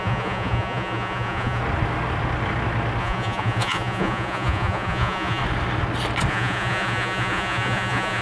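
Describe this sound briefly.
A steady rushing outdoor noise.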